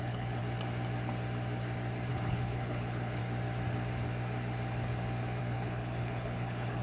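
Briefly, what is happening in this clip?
A steady low machine hum, even and unchanging, with a few faint clicks of small parts being handled.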